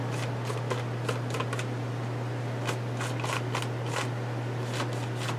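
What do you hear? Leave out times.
Fingers smearing paint across a paper page in an art journal: soft rubbing with scattered light clicks and taps of fingertips and paper, in small clusters rather than a steady rhythm.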